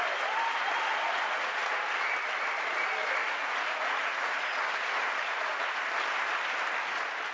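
Audience applauding steadily, with a few voices calling out over the clapping; the applause fades out near the end.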